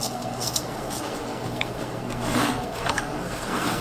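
Soft clicks and rustling from hands turning over and handling a Reeven Brontes low-profile CPU cooler, its metal heatsink and fan, with a faint steady low hum underneath.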